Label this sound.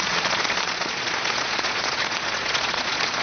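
rain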